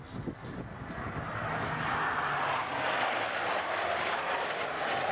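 Jet engine noise from a formation of three F/A-18 fighter jets flying past. It grows louder over the first two seconds and then holds loud and steady.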